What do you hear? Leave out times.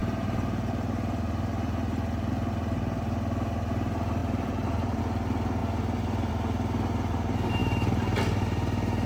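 Engine of a Sasaki NU425 ride-on garlic planter running steadily.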